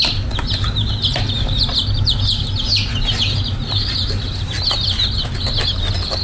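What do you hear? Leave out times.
A brood of baby chicks peeping without pause, many high-pitched cheeps overlapping one another, over a steady low hum.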